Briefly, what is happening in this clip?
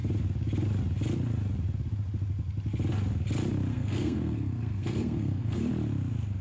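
Honda Wave S 110 single-cylinder four-stroke engine running on a test stand, its throttle blipped again and again after break-in. The revs climb and fall many times in quick succession.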